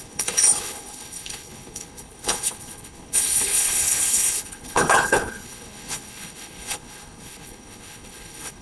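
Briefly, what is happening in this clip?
Hand tools on the fill plug of a GM 14-bolt rear axle: scattered light metal clinks and a few sharp knocks as a 3/8 plug socket and extension are worked into the plug and tapped against the axle housing.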